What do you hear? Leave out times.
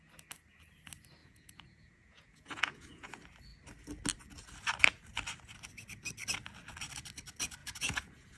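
Small clicks, taps and scrapes of a soldering iron tip and fingers handling a tiny circuit board on a workbench.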